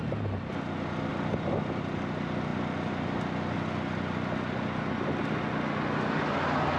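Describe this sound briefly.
Auto rickshaw's small engine running under way, heard from inside the open cab with road and wind noise.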